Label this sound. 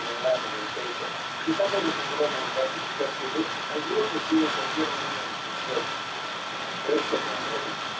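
voice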